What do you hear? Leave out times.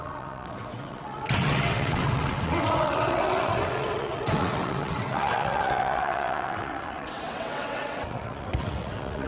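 Volleyball being struck during a rally on an indoor court: a few sharp hits of hands and forearms on the ball.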